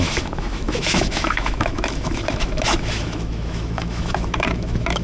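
Irregular light clicks and knocks of fishing gear being handled in a small boat. A low steady hum comes in about two-thirds of the way through.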